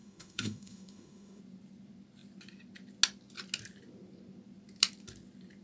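A bar of dry soap being cut with a snap-off utility knife blade and broken apart, giving a few sharp cracks and crunches, the loudest about halfway through and again near the end.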